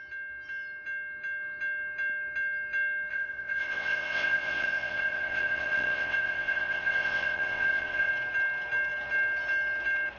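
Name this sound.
crossing bell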